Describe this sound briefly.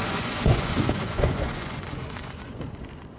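Aerial firework shells bursting.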